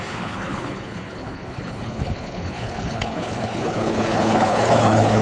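A motor vehicle driving, its engine and road noise growing steadily louder over the last couple of seconds as it comes closer.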